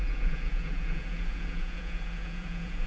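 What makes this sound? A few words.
truck engine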